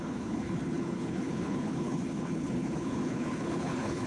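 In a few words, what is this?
freight train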